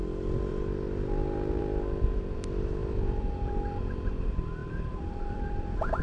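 Emergency sirens in a two-tone hi-lo pattern, switching between two pitches about once a second, over a motorcycle engine running at riding speed with wind rush. Near the end the siren changes to a few quick rising-and-falling sweeps.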